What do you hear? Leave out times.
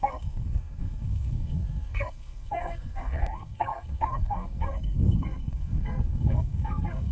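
A pack of rabbit hounds baying and yelping in short, rapid calls in bursts, giving tongue as they run a freshly jumped rabbit's scent. A steady low rumbling noise runs underneath.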